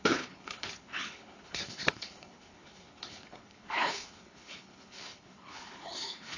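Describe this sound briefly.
Handling noise from a cloth snake bag being lifted out of a foam-lined shipping box and set down.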